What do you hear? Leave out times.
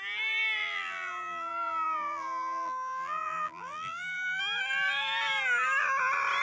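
Two cats yowling at each other face to face in a standoff: long, drawn-out, wavering howls that rise and fall in pitch, one after another.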